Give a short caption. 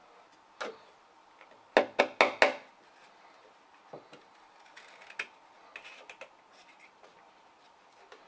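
A nail being knocked into a small wooden board.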